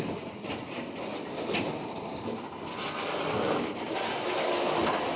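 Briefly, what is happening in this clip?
Loaded freight train's covered box wagons rolling past close by: steel wheels rumbling and clattering on the rails, with irregular sharp knocks.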